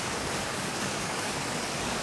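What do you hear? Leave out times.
Small river waterfall pouring over rock into a pool: a steady, unbroken rush of falling and splashing water.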